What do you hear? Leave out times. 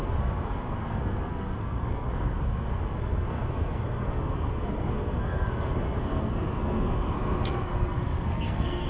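Steady low outdoor rumble of wind and distant road traffic, with a passing engine's drone that holds one pitch.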